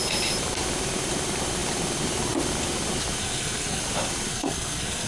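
Darts thudding into a dartboard: two short knocks, about two seconds apart, the second a little louder.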